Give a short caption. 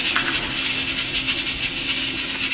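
Stovetop cooking in a kitchen: a steady crackling hiss over a low hum.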